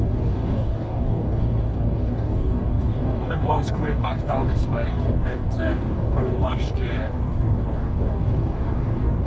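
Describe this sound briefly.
Steady low drone of a lorry's engine and tyre and road noise heard inside the cab at motorway speed.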